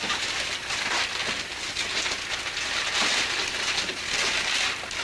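Wrapping paper and gift boxes rustling and crinkling in irregular bursts as presents are handled.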